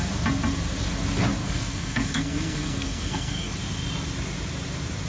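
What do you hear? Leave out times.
Chopped onion and masala sizzling in oil on a flat tawa griddle, with a flat metal spatula scraping and tapping on the griddle.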